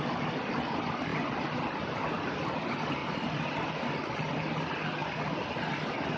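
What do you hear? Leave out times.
Steady in-flight drone of a single-engine high-wing light airplane cruising: engine and propeller under a heavy rush of airflow, heard from a camera mounted beneath the wing.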